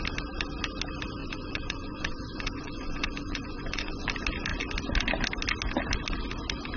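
BaltMotors Standart R 15ME WR motorized towing dog running steadily under load as it tows up a snowy slope, with a dense run of sharp clicks and rattles over it, busiest about two-thirds of the way through.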